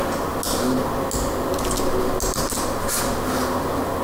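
Computer keyboard keystrokes and mouse clicks: irregular sharp clicks, some coming in quick groups of two or three.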